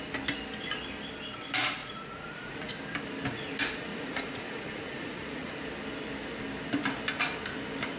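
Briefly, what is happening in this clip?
Pressed-steel Tonka toy cement mixer being handled and turned over: a scattered run of sharp clicks and metallic clinks from its body, axles and wheels, over a steady low hum.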